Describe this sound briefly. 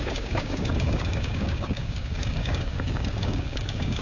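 Wind buffeting the microphone of a camera on a moving mountain bike, with the bike rattling over a rough trail.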